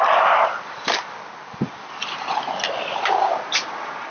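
Handling sounds at a pickup truck's open rear door: a short swish, a sharp click about a second in, a dull knock just before two seconds, then light ticks and rustling.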